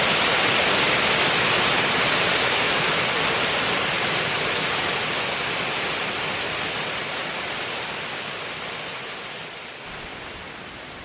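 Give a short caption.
River water rushing over a small stepped stone weir.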